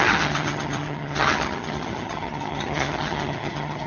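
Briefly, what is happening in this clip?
Diesel truck engine idling steadily with a constant hum, broken by a few sharp clanks.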